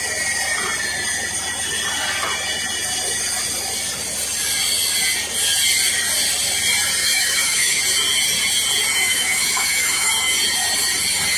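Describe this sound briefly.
Steady workshop machine noise.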